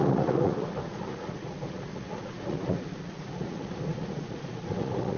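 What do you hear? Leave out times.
Thunder rumbling.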